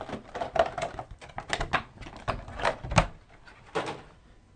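Clear moulded plastic packaging tray crackling and clicking as over-ear headphones are pulled out of it: a quick, irregular run of sharp snaps and rustles that dies down about four seconds in.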